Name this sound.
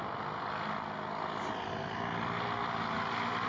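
paramotor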